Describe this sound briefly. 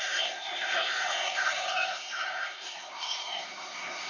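Table-mounted wood router cutting a groove along a wooden beam as it is pushed across the bit. The motor whine runs loud throughout, its pitch dipping again and again as the bit bites into the wood and rising as it frees up.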